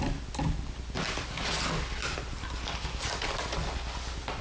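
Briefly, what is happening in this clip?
Cardboard packaging being opened and handled by hand: irregular clicks, taps and rustles as a box flap is lifted and a foam tray of propellers and parts is handled.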